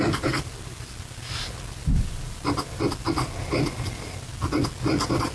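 Metal dip-pen nib scratching across paper as letters are written: faint, quick scratchy strokes in three runs with pauses between them.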